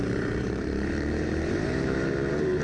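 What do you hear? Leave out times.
Pit bike engine revving up and down as it is ridden hard around a dirt motocross track, pitch rising and falling with each burst of throttle and shift.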